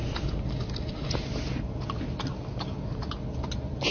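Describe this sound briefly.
A dog licking whipped cream from a paper cup and smacking its lips: quick, scattered wet clicks over a low, steady rumble.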